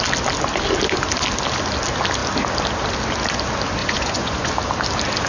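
Wooden spoon stirring a thick, steaming stew in a cast-iron Dutch oven: faint wet sloshing with scattered small clicks and ticks.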